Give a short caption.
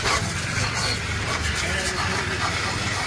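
Water spraying onto a muddy motorbike as it is washed: a steady hiss, with occasional sharper splashes.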